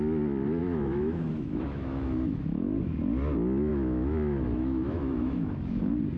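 Yamaha YZ250F's 250 cc four-stroke single-cylinder engine, heard on board, revving up and down again and again as the throttle is opened and closed through rutted corners.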